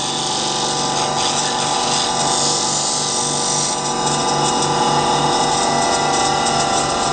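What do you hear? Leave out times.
Steel City bench grinder running steadily while a steel skew chisel is ground against its wheel: a constant motor hum under a gritty grinding hiss.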